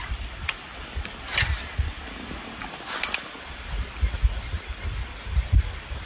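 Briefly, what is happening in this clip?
A lure being cast and reeled in from a riverbank, with a few short sharp clicks and some water sloshing. Uneven low rumbling gusts and handling noise sit under it.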